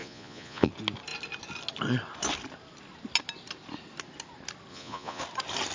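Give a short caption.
Eating at a table: chopsticks tapping and clinking on porcelain bowls again and again, with several longer slurps of red bean porridge sipped from a bowl.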